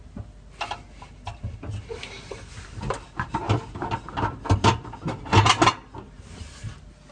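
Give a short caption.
Crockery, pots and pans clinking and knocking against each other and the wire racks of a fully loaded dishwasher as the load is handled. Scattered single knocks.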